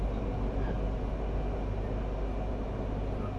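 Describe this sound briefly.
Steady running noise of a Yamagata Shinkansen Tsubasa train heard from inside the passenger car: a low rumble under an even hiss, with a few faint clicks.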